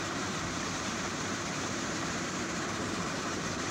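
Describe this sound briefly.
Steady background hiss, even throughout, with a few faint low knocks.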